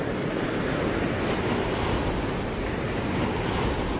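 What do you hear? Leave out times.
Sea waves washing on a shore, with wind.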